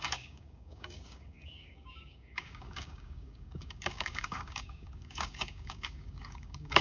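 Dry twigs and forest litter crackling and snapping in irregular light clicks, with a louder burst of crackling near the end.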